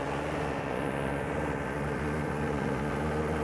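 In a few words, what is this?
diesel engine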